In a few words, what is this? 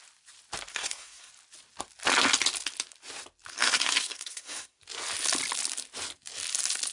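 slime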